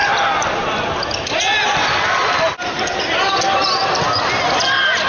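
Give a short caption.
Basketball game sound: a ball bouncing on the hardwood court and sneakers squeaking, over voices and shouts from players and crowd.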